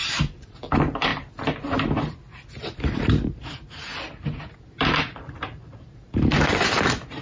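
Tarot cards being shuffled and moved about on a tabletop by hand: irregular rustling, sliding and light taps, with a sharper tap about five seconds in and a louder rush of shuffling a little later.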